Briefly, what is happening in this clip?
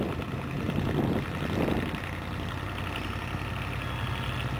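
Ford F350 mud truck's diesel engine working hard on a steep dirt hill climb.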